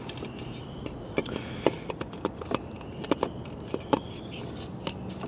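Scattered light clicks and taps of hard plastic parts, a Starlink Gen 3 mounting adapter plate and mast, being handled and worked into position.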